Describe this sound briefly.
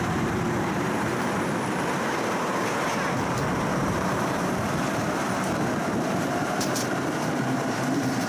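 Tram running on its rails, a steady rumble heard from on board.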